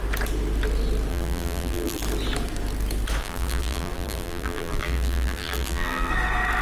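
Scattered clicks of a computer keyboard and mouse: key presses for the Ctrl+R loop-cut shortcut, mouse-wheel scrolling and button clicks, a few at a time, over a low steady electrical hum.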